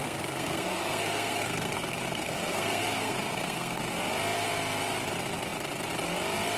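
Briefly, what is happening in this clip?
Toyan FS-V800 nitro four-stroke V8 model engine running.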